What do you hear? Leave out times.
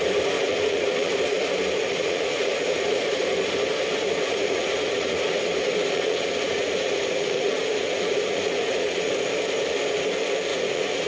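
Bullet-style personal blender running steadily at full speed, its blades churning a thick beet and vegetable mix in the upturned cup.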